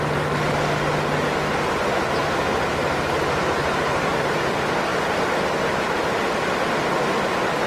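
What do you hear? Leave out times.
Steady rushing of a shallow stream.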